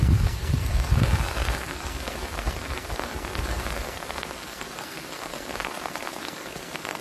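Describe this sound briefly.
Steady rain falling.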